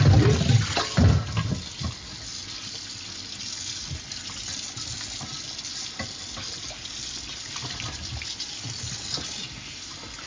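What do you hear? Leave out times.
Kitchen tap running into a stainless steel bowl of water in the sink while a whole raw chicken is rinsed and rubbed by hand.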